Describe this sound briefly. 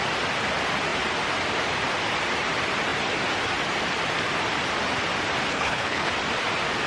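Steady, even rushing noise that holds the same level throughout, with no distinct events in it.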